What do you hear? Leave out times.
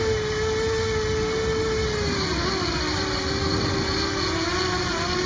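Small quadcopter's brushless motors and propellers running with a steady high whine.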